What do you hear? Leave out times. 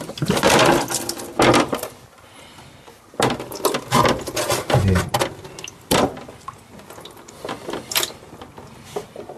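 Knocks, clicks and scrapes of hard plastic as the filter housings of an under-sink reverse-osmosis water purifier are unscrewed and pulled off. Water sloshes and drips from the opened housings.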